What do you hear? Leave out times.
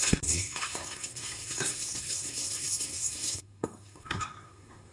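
Wire whisk beating egg in a stainless steel mixing bowl, scraping and clinking against the metal.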